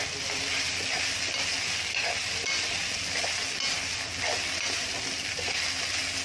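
Wooden spatula stirring soaked poha in a hot metal kadai, over a steady frying sizzle, with several sharp knocks of the spatula against the pan.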